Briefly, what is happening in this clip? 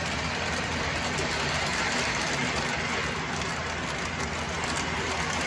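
O-gauge model passenger cars rolling past on three-rail track, a steady rumble of metal wheels on the rails.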